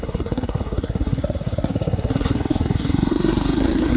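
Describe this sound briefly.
Husqvarna dirt bike engine heard close up from the rider's camera, revving up and down on the trail.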